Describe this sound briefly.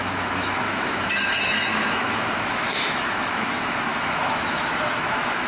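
Steady running noise of a standing ČD class 163 electric locomotive.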